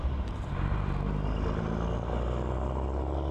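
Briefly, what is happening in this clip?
DAF CF truck's diesel engine roaring as the tractor unit is driven away hard, its revs rising and falling repeatedly.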